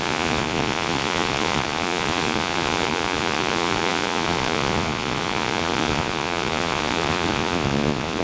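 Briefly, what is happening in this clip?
Lake water pouring over a concrete spillway weir: a steady, loud rush of falling and churning whitewater, with wind buffeting the microphone.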